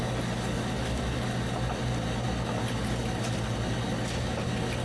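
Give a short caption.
A steady low hum, with scattered small clicks and taps as the plastic parts of a drone's gimbal and body are handled during disassembly.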